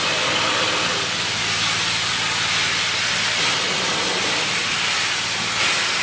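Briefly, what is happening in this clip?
Steam locomotive, the BR Standard 4 tank engine 80078, gives a short whistle blast.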